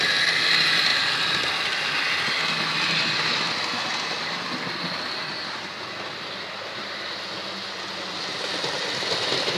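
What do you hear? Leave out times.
Hornby OO gauge model locomotive (Henry) running on its track with three coaches: a steady electric motor whir and wheel rumble.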